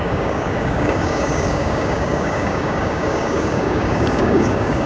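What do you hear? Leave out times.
Steady rolling rumble of a Segway Ninebot Max G2 electric scooter's tyres on the trail, with wind on the microphone.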